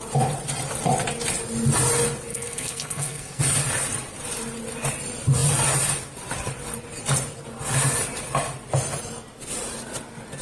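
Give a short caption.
Hand working flour, egg and water into a crumbly dough in a glazed earthenware dish: faint, irregular patting, squishing and rustling.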